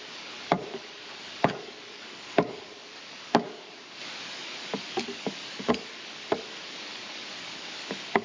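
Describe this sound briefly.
Sledgehammer striking a heavy timber bridge plank.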